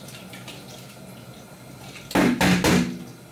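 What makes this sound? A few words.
kitchen sink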